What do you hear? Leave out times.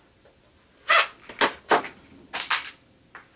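Glossy printed card and cardboard packaging being handled.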